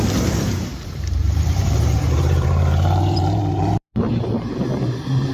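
Modified off-road 4x4's engine revving up and down under load as it crawls up a loose rocky slope. The sound cuts out for an instant about three and a half seconds in, then the engine note carries on.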